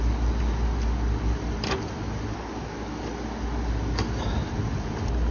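A screwdriver tightening the screw terminals on an AC contactor, with a few small metallic clicks, over a steady low background rumble.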